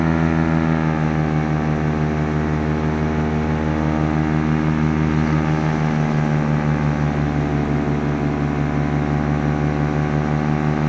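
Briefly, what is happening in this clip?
PAP paramotor's Top 80 two-stroke engine and propeller running steadily in flight, heard close up from the pilot's harness, the pitch shifting slightly a few times with the throttle.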